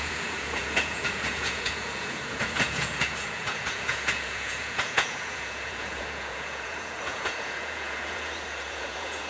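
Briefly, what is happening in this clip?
JR Hokkaido KiHa 54 diesel railcar pulling away.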